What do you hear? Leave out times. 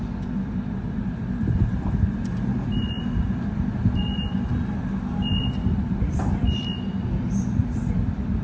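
Double-deck electric suburban train standing at the platform with a steady low hum.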